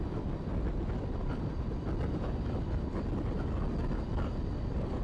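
Triumph Tiger 800 motorcycle riding at road speed: a steady low rumble of engine, tyres and wind on the microphone.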